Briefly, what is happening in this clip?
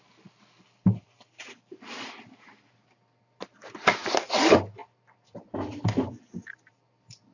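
Plastic wrap and seal being cut and torn off an aluminium briefcase-style trading-card box, heard as crinkling, tearing bursts and scrapes.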